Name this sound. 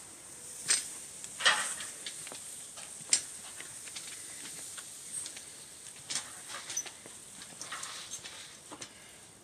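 footsteps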